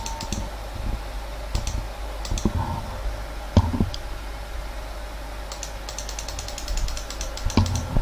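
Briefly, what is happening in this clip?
Computer keyboard typing in short bursts of clicky keystrokes, with a few dull low thumps between them.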